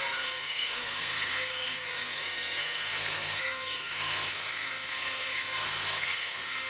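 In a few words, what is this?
angle grinder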